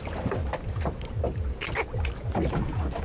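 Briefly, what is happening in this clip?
Fish being unhooked with pliers: irregular small clicks and knocks of the pliers, hook and handling, over a low steady rumble.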